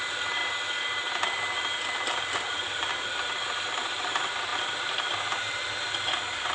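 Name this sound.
hand mixer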